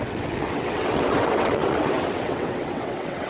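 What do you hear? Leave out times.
Mediterranean surf washing in over shallow water.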